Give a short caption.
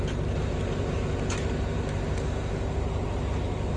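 Passenger train carriages rolling slowly past at close range: a steady low rumble with a few sharp clicks from the wheels and running gear.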